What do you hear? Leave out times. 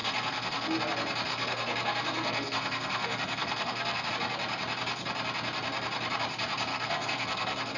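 P-SB7 spirit box sweeping through radio stations: a steady, choppy rush of static.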